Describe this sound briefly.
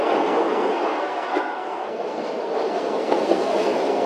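Electric commuter train running past on the rails: a steady rumble of wheels on track, with a few short clacks.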